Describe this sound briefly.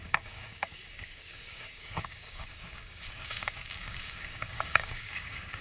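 Skis sliding and scraping over packed snow.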